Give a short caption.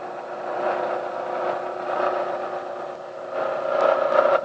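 YCM-40 CNC vertical milling machine cutting metal with an end mill: a steady spindle whir and cutting noise.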